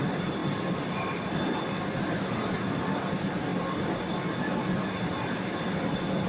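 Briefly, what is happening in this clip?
Cable stranding machine running at speed, its cage of copper-wire bobbins spinning. It gives a steady, loud mechanical noise with a low hum underneath.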